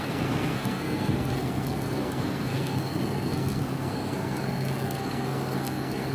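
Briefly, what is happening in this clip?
Steady drone of heavy diesel fire apparatus engines running their pumps, with the noise of master streams of water spraying.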